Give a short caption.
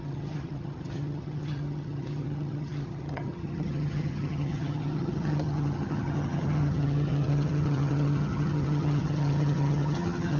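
1946 Dodge Power Wagon's flathead six-cylinder engine idling steadily at an even pitch after a tune-up with new points, condenser, cap, rotor and spark plugs.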